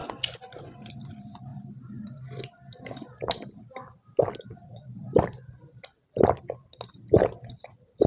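A man drinking soup broth straight from a bowl: a run of loud swallowing gulps, about one a second, in the second half.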